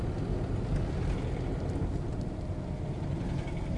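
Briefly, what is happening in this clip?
Steady low rumble of a moving car's engine and tyres heard inside the cabin.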